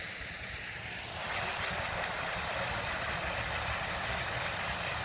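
A vehicle engine running nearby, a steady noise that swells about one and a half seconds in, over a low rumble of wind on the microphone.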